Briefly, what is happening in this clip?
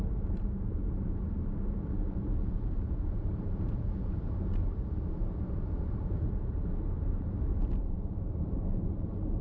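Steady road and tyre rumble heard inside the cabin of a Nissan X-Trail Hybrid cruising at expressway speed, deep and even, with a few faint ticks.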